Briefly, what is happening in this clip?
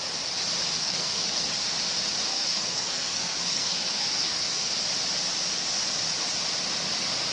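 Mountain stream cascading over rocks in a small waterfall.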